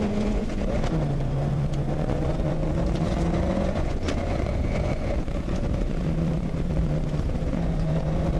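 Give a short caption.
Toyota Corolla KE55 rally car's engine heard from inside the cabin, revving up hard and dropping back several times as it shifts through the gears, over a constant rumble of tyres on gravel.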